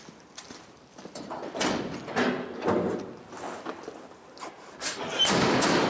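Footsteps scuffing and crunching across a dirt and wood-chip shed floor, coming closer, with a louder clatter or knock shortly before the end.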